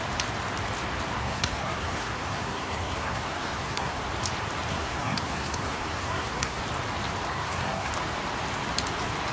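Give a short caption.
Steady rain falling.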